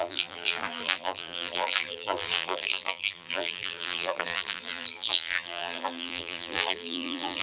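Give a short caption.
Domestic hen clucking among her chicks, with many short, high peeps from the chicks throughout.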